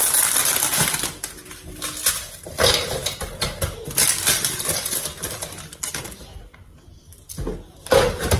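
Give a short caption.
Plastic biscuit packaging crinkling and dry biscuits clattering into a plastic food-chopper bowl.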